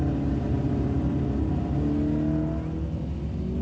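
Drag-racing car engine accelerating hard, its pitch climbing steadily.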